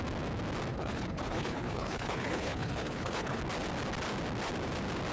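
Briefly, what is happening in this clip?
Strong wind blowing across the microphone: a loud, unbroken rumble with no let-up.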